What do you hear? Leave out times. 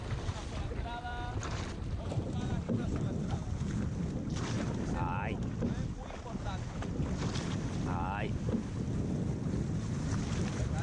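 Llaut being rowed: wind buffeting the boat-mounted microphone over water rushing along the hull.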